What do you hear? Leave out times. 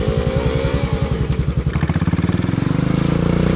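Royal Enfield Classic 500's single-cylinder engine revving hard with the rear wheel digging into a slippery mud rut.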